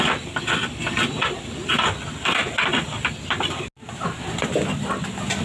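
Hot oil sizzling and crackling around doughnut-shaped pitha deep-frying in a pan, with irregular sharp pops. The sound cuts out briefly about two-thirds of the way through.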